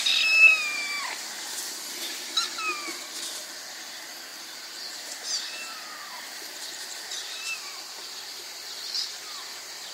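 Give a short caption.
Kittens mewing now and then: a few short high mews that bend in pitch.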